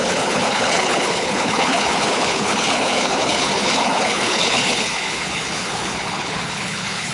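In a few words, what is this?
passenger train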